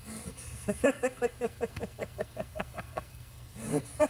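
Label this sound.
laughter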